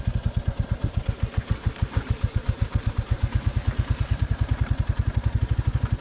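Royal Enfield motorcycle engine running at low revs while riding slowly, a steady, even pulsing beat from the exhaust.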